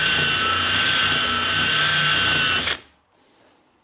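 Cordless drill spinning a rotary steel brush against a ski base, stripping off the liquid wax film: a steady motor whine over a high hiss, which stops abruptly about three seconds in.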